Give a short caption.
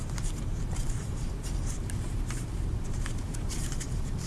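Paper being folded and creased by hand, with faint scattered crinkles and rustles over a steady low hum.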